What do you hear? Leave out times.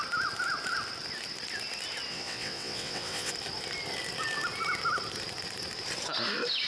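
Forest ambience: a steady high insect drone with birds calling over it, including two bouts of quick trilled notes and a few whistled gliding notes.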